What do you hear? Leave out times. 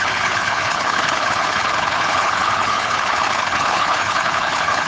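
Small portable electric mini sewing machine running steadily as it stitches fabric.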